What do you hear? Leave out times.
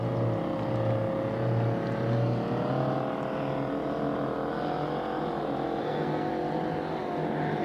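Supercharged 468 cubic-inch big-block Chevy V8 in a flatbottom drag boat running on the water, its pitch shifting gently as the revs change.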